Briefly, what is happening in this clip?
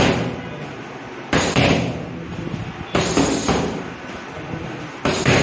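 Boxing gloves smacking focus mitts in quick combinations.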